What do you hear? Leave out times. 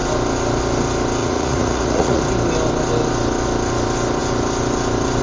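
A steady, even machine hum, like a small motor running, with faint short chirps over it.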